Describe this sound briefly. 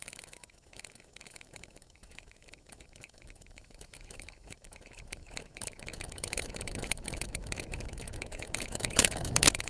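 Rushing noise and rattling knocks from a camera on a mountain bike riding fast over a rough, bumpy grass track.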